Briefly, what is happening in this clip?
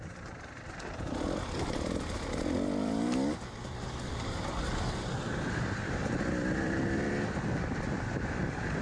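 Enduro dirt bike's engine under way, heard close from the rider's helmet: the revs rise and fall again and again as the throttle is worked on a dirt trail.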